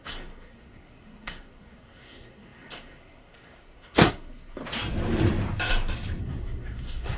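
Light clicks as a Bambu Lab 3D printer is opened and its textured PEI build plate is taken out, then a sharp knock about four seconds in, followed by rustling and handling of the plate.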